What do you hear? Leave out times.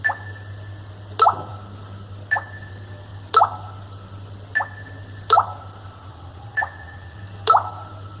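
Redmi 4 smartphone's fingerprint-unlock system sounds played through its speaker in a repeated unlock demonstration.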